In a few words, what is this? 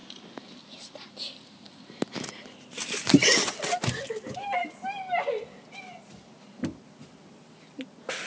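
handling noise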